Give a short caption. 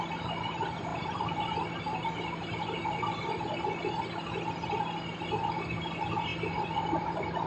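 Steady mechanical hum holding several constant tones, like a motor or engine running without change.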